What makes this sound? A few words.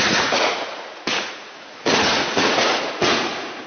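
fireworks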